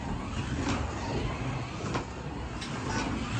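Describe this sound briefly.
F1 slot car lapping a plastic slot-car track: its small electric motor whines, rising and falling in pitch as it speeds up and slows for the corners, over a steady rattle of the car running in the slot.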